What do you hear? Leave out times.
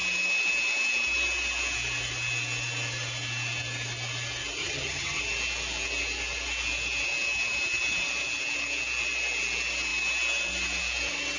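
Electric car-paint polisher (buffer) running steadily at speed setting 4.5 while polishing paint, a constant high whine over a lower hum that strengthens and fades as the pad works the panel.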